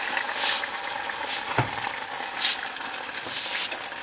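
Hot garlic-and-ketchup sauce sizzling and spattering in a stainless steel pot, with a few brief swishes of a cloth wiping splatter off the glass-top stove and a light knock about two seconds in.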